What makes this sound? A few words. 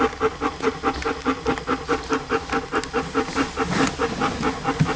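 dog panting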